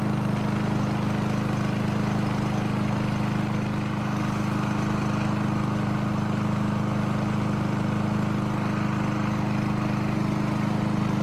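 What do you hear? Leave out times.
Honda HRB 475 walk-behind lawn mower's 135 cc Honda GXV140 single-cylinder four-stroke engine running at a steady speed.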